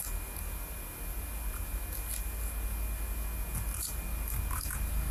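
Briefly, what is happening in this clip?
Scattered sharp clicks from a computer mouse and keyboard, irregular and a dozen or so in all, over a low steady hum.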